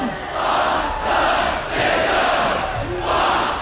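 Large concert crowd chanting in unison, its shouts coming in regular swells a little over a second apart.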